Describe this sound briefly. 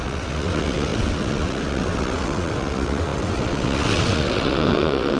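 Ocean surf: waves breaking and rushing in.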